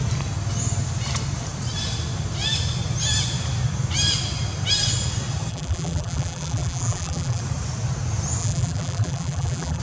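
A run of short, harsh animal calls, clustered between about two and five seconds in, over a steady low hum, with a few faint high chirps around them.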